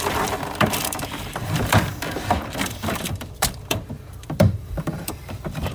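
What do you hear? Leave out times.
A portable air conditioner being lifted into a pickup's rear cab and set in place: irregular knocks and thunks, with scraping and rustling in between, as the unit and its foil-wrapped hose are handled.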